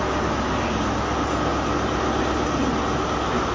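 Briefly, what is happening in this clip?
Great Western Railway Castle-class HST, a short Intercity 125 set with Class 43 diesel power cars, departing the station, its diesel engines running steadily.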